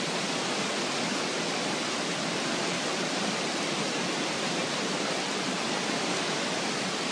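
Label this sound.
river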